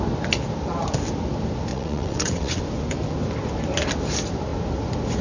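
Mule deer close to the microphone making irregular soft crunching clicks, a few to a second, typical of feeding, over a steady low hum.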